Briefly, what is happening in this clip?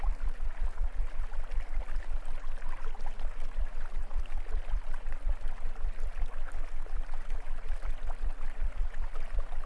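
Steady rushing water sound like a flowing stream, with a deep low hum beneath it that pulses quickly and evenly.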